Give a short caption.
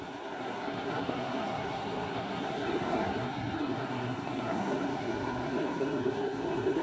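JCB backhoe loader's diesel engine running under load as it drives with a full front bucket of soil, the engine note rising and falling as it works.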